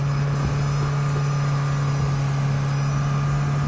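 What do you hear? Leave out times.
Off-road vehicle's engine running steadily at raised revs, holding one even pitch with no changes, while the stuck Thar is driven out of a deep pit.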